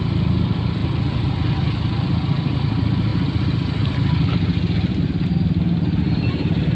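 Motorcycle engine running at low speed, a steady low putter.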